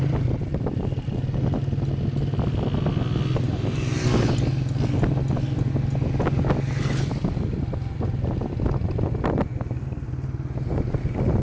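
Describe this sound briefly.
Motorcycle engine running at a steady road speed, heard from on the bike, with wind buffeting the microphone.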